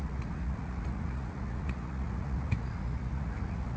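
Steady low outdoor rumble, broken by a few faint sharp taps; the clearest tap comes about two-thirds of the way in.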